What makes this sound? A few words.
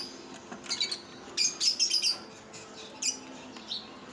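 parrot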